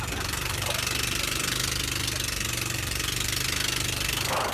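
Outrigger fishing boat's engine running steadily under way, a low even hum with a loud hiss over it. A short brighter sound cuts in about four and a half seconds in.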